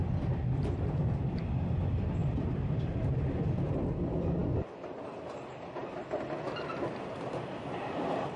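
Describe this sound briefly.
A 415 series electric train running, heard from inside its leading cab: a steady low rumble of wheels on rail with faint scattered clicks.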